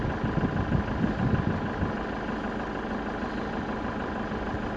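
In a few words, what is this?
machinery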